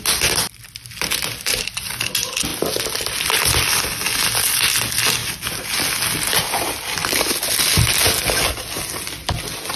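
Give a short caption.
Plastic courier mailer and bubble-wrap packaging being crinkled and torn open by hand, in irregular crackling bursts with short pauses.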